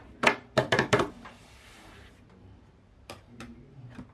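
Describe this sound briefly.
Hands rubbing and smoothing black vinyl contact paper over a wooden desktop and its edges: irregular swishes and scrapes of the film, with a few sharp handling knocks.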